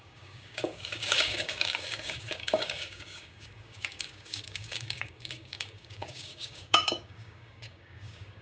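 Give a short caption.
Folded paper packets rustling and crinkling as they are picked out of a glass bowl and unwrapped, with a few sharp clinks of hard items against the glass.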